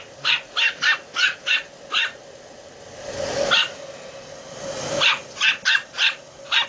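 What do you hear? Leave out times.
Pomeranian puppy yapping: short, high-pitched barks in quick runs of two to five, with pauses between runs.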